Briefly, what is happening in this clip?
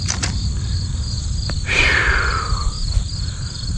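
Insects chirping in a steady, rapid pulsing trill over a low rumble of wind on the microphone.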